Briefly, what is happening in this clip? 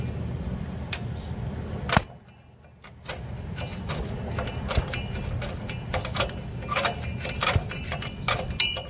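Screwdriver working the star-wheel adjuster gear of a Ford E250's rear parking brake shoes: a run of irregular metallic clicks and clinks as the shoes are drawn in.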